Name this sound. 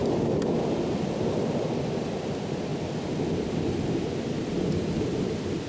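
thunder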